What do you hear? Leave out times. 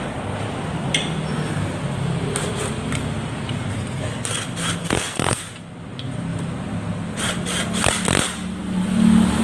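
Metal hand tools clicking and clinking on a motorcycle's cylinder head during top-end reassembly.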